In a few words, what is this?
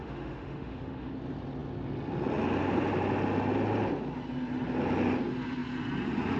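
vehicle engine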